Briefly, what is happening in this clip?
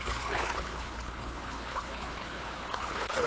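Small waves lapping at the water's edge of a sandy beach.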